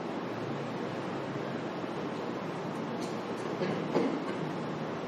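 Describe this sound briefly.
Steady room noise, a low hum under an even hiss.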